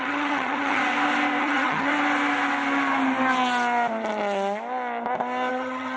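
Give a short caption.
Competition cars' engines revving hard through a hairpin, one after another.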